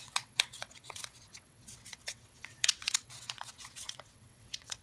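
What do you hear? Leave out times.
Thin origami paper being folded and creased by hand: irregular crisp crinkles, rustles and sharp crackles as the paper is pinched and pressed into folds.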